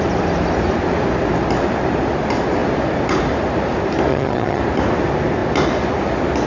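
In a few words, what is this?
ticking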